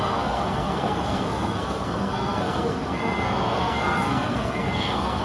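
Reversing beeper of a radio-controlled truck sounding three short, evenly pitched beeps in the second half, over a steady rushing background noise.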